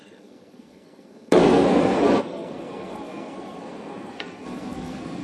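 Fire engine driving past: a sudden loud blast of noise about a second in, settling into the steady rumble of the passing truck.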